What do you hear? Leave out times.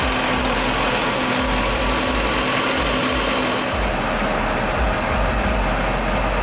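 1997 Ford Mustang GT's 4.6-litre V8 idling steadily, heard close up in the open engine bay.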